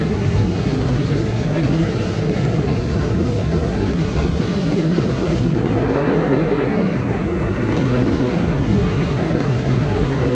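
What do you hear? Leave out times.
Steady drone of a jump plane's engine and propeller heard inside the cabin during the climb to altitude, a loud even rumble with no breaks.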